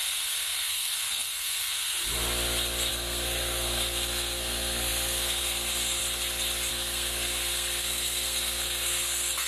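Compressed air hissing steadily as it is fed into a LEGO compressed-air engine. About two seconds in, the air compressor's motor kicks in with a steady hum under the hiss. The hiss cuts off suddenly near the end while the compressor keeps running.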